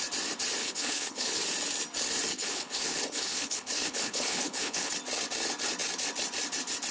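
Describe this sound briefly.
Wood being turned on a lathe: a tool scraping against the spinning workpiece, heard as a dense run of rapid clicks and rasping.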